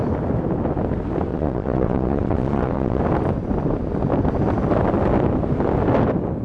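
Wind buffeting the microphone of a camera riding on a moving electric scooter: a loud, gusty rush that swells and fades every second or so and eases a little near the end.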